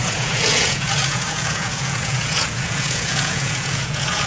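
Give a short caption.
Water from a hose spraying onto a freshly sawn board, washing the sawdust off, with a steady rush that surges a few times. A steady low hum runs underneath.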